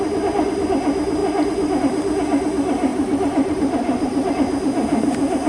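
An older car's engine being cranked by its starter motor, a continuous fast pulsing churn that never catches and fires: the engine won't start.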